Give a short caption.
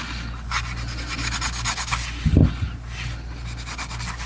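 Stiff paintbrush scrubbing gilding wax onto the edges of a paper collage card.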